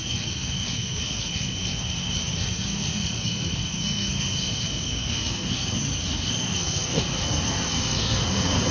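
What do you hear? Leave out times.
Night-time insects calling.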